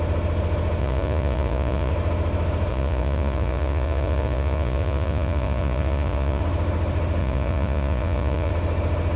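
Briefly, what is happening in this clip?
John Deere 4620's six-cylinder diesel engine idling steadily.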